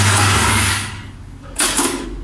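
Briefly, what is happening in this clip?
Relays click.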